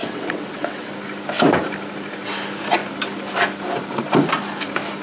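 Wooden caddy body knocking against its wooden base panel as it is lowered and its tabs are slotted into place: a few light taps, with the loudest knock about one and a half seconds in and another about four seconds in.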